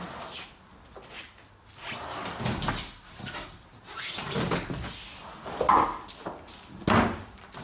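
Heavy rubber horse stall mats being dragged and scraped out of an SUV's cargo area, in several rough sliding bursts. Two loud, sharp thuds come a little over a second apart near the end as a mat drops onto the concrete floor.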